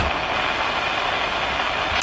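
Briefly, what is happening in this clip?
Steady static hiss from a Stabo xm 3001e CB radio's speaker at full volume with the squelch open and no antenna: the receiver's own noise.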